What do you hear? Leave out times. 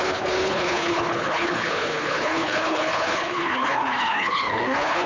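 A car drifting: its engine held at high revs while the tyres squeal in a steady, high whine.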